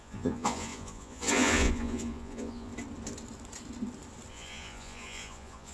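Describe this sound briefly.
Newborn chinchilla kits squeaking and fussing as they squabble over their mother's milk while nursing. It is mostly quiet.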